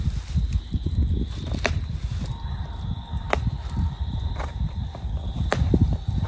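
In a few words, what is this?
knocks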